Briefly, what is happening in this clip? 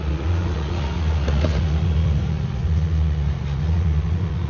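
A steady low rumble, with a few sharp clicks of a steel knife and metal tongs on a plastic cutting board as a fried pempek is sliced.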